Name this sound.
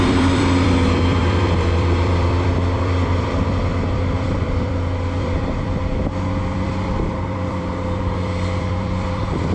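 snowblower tractor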